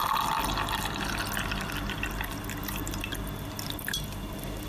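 Strained black masala tea poured from a jug into a glass tumbler: a splashing pour that tapers to a thin trickle, with a few drips about three to four seconds in.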